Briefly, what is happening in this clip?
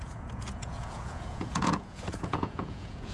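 Air intake duct being worked loose from the throttle body by hand: small plastic and rubber clicks and scrapes.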